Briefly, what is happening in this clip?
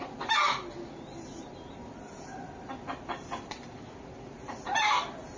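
Domestic chickens clucking.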